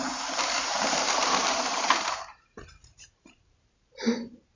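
Plastic wheels of a toy horse trailer rolling across carpet as it is pushed away: a steady rushing noise for about two and a half seconds that stops abruptly, followed by a few light clicks as toy figures are handled.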